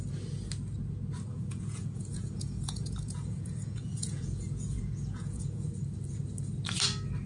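Rotary coaxial-cable stripper being turned around the end of an RG6 cable, its blades scraping through the jacket with faint scattered clicks over a steady low hum. A single sharp click about six and a half seconds in.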